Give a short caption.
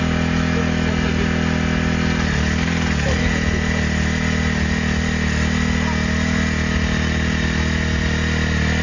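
Kubota TMS200 mini cultivator's small petrol engine running steadily under load as its tines till soil.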